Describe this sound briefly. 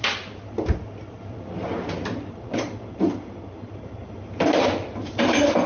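A few sharp knocks and clicks of kitchen things being handled.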